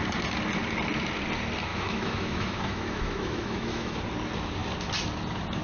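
HO scale model train running on the layout: a steady low hum with running noise from the track, and a single sharp click about five seconds in.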